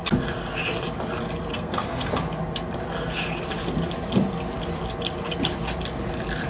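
Wet sucking and slurping of beef bone marrow from a bone held to the mouth, with a few small clicks and smacks.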